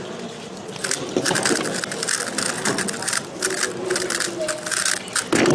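Rapid clacking of a 3x3 speedcube's plastic layers being turned in a speed solve, then a sudden loud outburst of voices shouting near the end.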